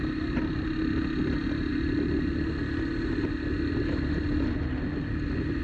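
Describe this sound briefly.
Motorcycle engine running steadily at cruising speed, heard from on board the bike, over a low rumble of wind and road noise.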